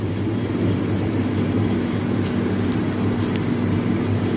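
Steady low mechanical hum of a kitchen fan motor, with two faint clicks about halfway through.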